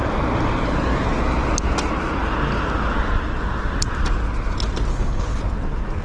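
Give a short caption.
Road traffic heard from a moving bicycle: a steady wash of passing cars with wind rumbling on the action camera's microphone.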